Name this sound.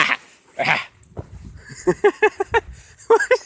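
dog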